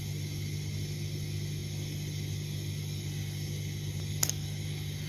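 Pot of vermicelli at a rolling boil on a gas burner: a steady low rumble, with one short click about four and a half seconds in.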